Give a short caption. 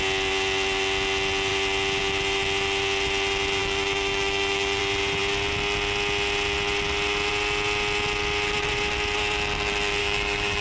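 A 250 cc production race motorcycle engine at high revs, heard from an onboard camera.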